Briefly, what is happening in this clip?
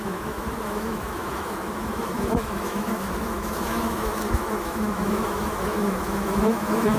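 A mass of honey bees buzzing at the entrance of their colony in a tree hollow.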